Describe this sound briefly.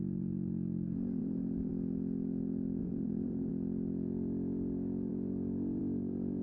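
Small four-stroke moped engine running steadily as the bike is ridden. Its pitch climbs slowly.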